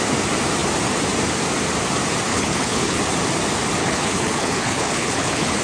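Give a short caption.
Steady rush of flowing water, an even loud hiss and roar, its level jumping abruptly up or down a few times.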